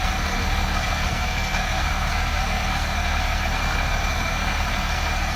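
Fire engine's diesel engine idling steadily, a low rumble with a steady high-pitched whine over it.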